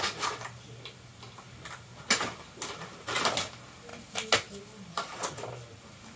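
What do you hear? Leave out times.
Hands moving and rustling stiff fabric and a strap on a table, in short scattered bursts with a few light clicks and taps.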